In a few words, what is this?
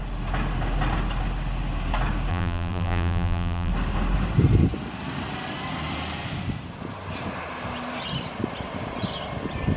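garbage truck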